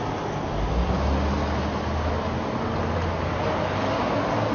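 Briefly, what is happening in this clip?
Tram running through city traffic.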